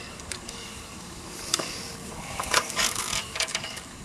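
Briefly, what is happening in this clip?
Scattered light clicks and rattles of small hardware being handled, screws and a cordless drill picked up from an aluminium stepladder, in a few short clusters over a quiet background.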